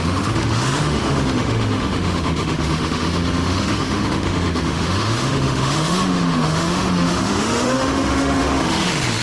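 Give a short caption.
Drag race car engines running loudly at the starting line, pitch stepping up and down with throttle blips.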